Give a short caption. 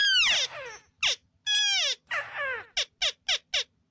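White-browed crake (tikusan) calls played as a lure recording.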